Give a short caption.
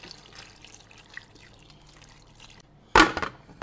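Water pouring into an aluminium pressure cooker full of pig's trotters.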